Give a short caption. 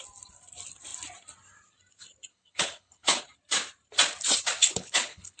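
Close-up eating sounds: wet chewing and lip-smacking on a mouthful of rice and chicken, with fingers squishing curry-soaked rice on the plate.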